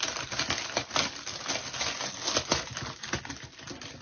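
Plastic packaging bag crinkling and crackling in a run of quick, irregular crackles as hands pull at it to open it, with a short knock near the end.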